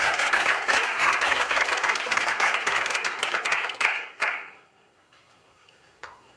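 Audience applauding; the clapping dies away about four and a half seconds in.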